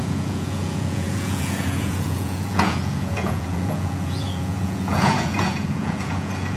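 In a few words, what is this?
excavator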